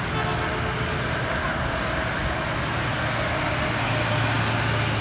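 Street traffic: motorbikes, cars and trucks passing on the road, a steady hum of engines and tyres. A lower engine drone swells near the end.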